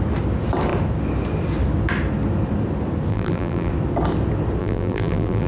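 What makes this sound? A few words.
mould handling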